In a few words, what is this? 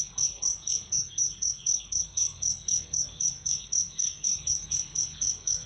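cricket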